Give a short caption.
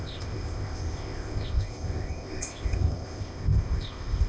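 Early-morning outdoor ambience: birds calling.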